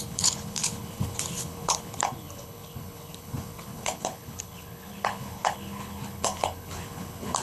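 A simple dimple fidget's silicone bubbles being pushed in and out, giving sharp clicks at irregular spacing, often two in quick succession.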